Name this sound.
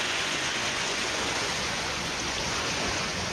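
waves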